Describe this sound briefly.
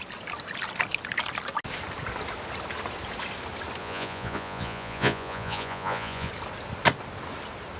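Hands washing a raw red fish in a plastic basin of water.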